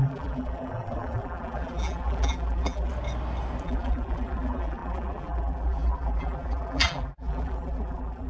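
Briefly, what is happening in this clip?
A wire whisk clinking and scraping against a stainless steel mixing bowl as a thick dressing is stirred.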